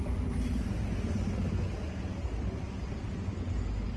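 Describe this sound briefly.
Busy downtown street traffic: cars and buses running and passing, a steady low rumble, with passersby's voices now and then.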